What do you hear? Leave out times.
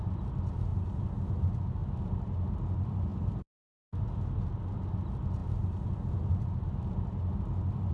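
A car driving, heard from inside the cabin.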